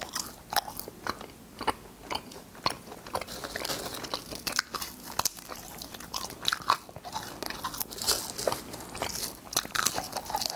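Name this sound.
candy crunching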